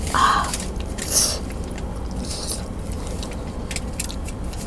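Someone eating spicy seafood instant cup noodles: a few short slurps in the first three seconds, then quieter chewing with small wet mouth clicks.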